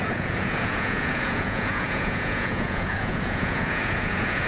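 Steady rush of wind buffeting the microphone, with road rumble from a fast-moving vehicle.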